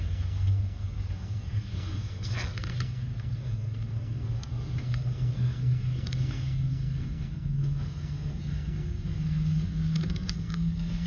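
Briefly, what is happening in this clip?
Nordkette cable car cabin rumbling as it moves, heard from inside, with a low hum that rises steadily in pitch as it gathers speed. A few sharp clicks break in now and then.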